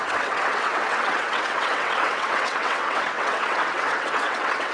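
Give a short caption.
An audience applauding steadily.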